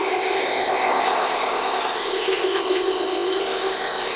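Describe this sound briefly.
A small petrol power-tool engine, of the kind used for cutting grass and brush, runs steadily at high speed with small wobbles in pitch.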